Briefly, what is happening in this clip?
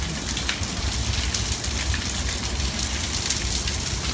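Heavy rain pouring onto pavement and puddles, with many drops splashing and water streaming off a roof edge.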